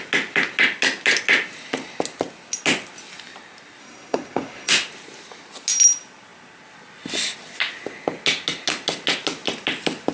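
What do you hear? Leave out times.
Percussion flaking of a stone disc biface with a billet: runs of quick, light taps against the stone's edge, broken by a few single harder strikes that knock off flakes.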